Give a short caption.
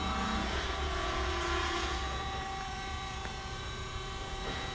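Peerless VB-1820XL vertical band saw running, a steady machine hum with several constant tones from its three-phase motor and blade drive.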